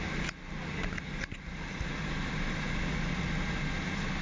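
Glass-bottom tour boat's engine running steadily, a low hum heard from inside the boat's underwater viewing hull.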